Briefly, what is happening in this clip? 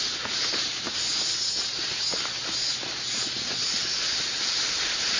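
Cicada chorus.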